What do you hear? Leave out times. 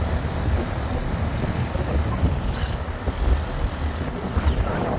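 Riding in a three-wheeled auto-rickshaw on an open road: steady engine and road noise with wind rushing past.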